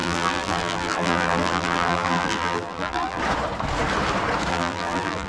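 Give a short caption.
Aluminium cans and plastic bottles rattling and a plastic bag rustling as containers are fed into a TOMRA reverse vending machine.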